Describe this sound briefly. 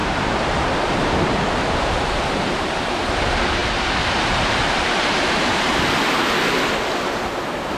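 Sea surf washing up and running over the sand at the shoreline, a steady loud rush of water.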